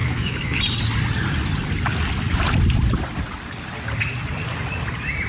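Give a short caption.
Wind rumbling on the phone microphone over the wash of waves on a sandy beach.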